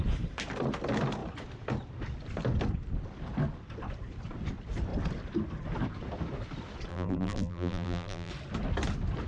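Irregular knocks and clunks on a small fishing boat's deck, over a steady low rumble of wind and water against the hull.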